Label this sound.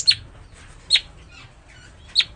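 leafbird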